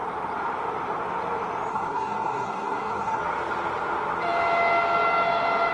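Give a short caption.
Passenger train hauled by a Czech-built ChS-series electric locomotive rolling past with a steady rumble of wheels on rail.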